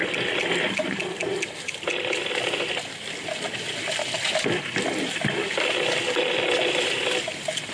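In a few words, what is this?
water buffalo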